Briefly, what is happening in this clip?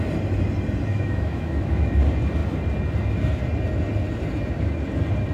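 Autorack freight cars rolling past at close range: a steady low rumble of steel wheels on the rails.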